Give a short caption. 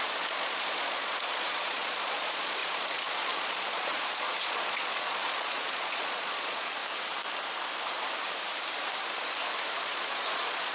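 Rain ambience: a steady hiss of rain with scattered sharp drop ticks.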